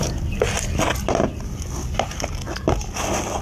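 Plastic spatula stirring thick cake batter in a metal bowl: soft wet scraping with a few irregular knocks of the spatula against the bowl, the loudest a double knock about a second in.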